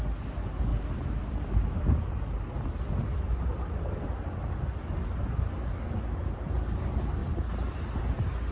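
Wind buffeting the microphone: a steady low rumble with a few stronger gusts, the loudest about a quarter of half a second in.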